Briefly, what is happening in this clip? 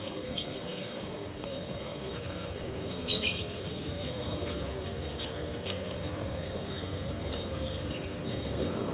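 Steady high-pitched insect chorus, a continuous trilling.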